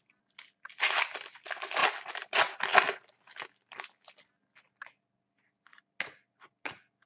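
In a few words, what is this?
foil wrapper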